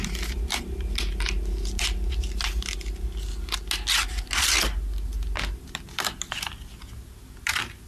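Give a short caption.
Plastic and card knife packaging crinkling and tearing as a kitchen knife is unwrapped.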